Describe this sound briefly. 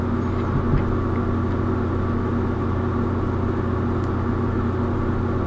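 Steady low electrical hum.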